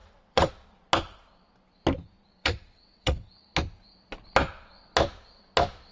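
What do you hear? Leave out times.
Wooden mallet pounding on the logs of a log bed frame.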